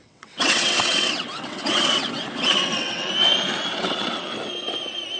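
Peg Perego ride-on toy tractor's electric drive motor and gearbox whining as it drives on a 12-volt battery in place of its stock 6-volt one, its wheels rolling on asphalt. The whine starts suddenly about two-thirds of half a second in and then holds steady.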